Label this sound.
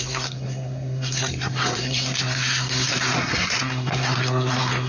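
dog swimming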